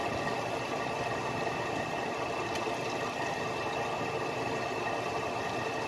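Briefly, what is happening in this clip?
Fishing boat's engine running steadily at an even speed, with a steady whine above it.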